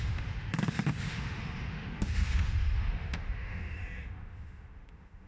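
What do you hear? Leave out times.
Daytime fireworks: a rapid barrage of sharp aerial shell bursts and bangs over a continuous rolling rumble.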